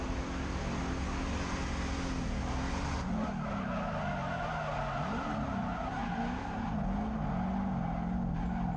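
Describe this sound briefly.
Drift car engine revving up and down with the throttle while the tyres skid.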